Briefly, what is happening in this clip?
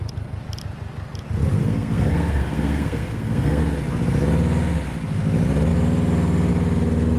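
Subaru Impreza's flat-four boxer engine idling with a steady pulse.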